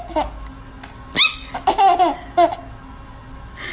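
A toddler laughing in short bouts, with a sharp high squeal of a laugh about one and a half seconds in.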